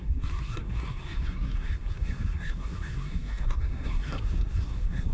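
Steady low rumble of wind on the microphone, with faint, scattered bird calls.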